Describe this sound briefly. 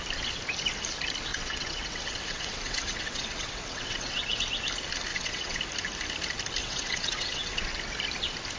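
Shallow creek water running and trickling over and around a sluice box set in the streambed.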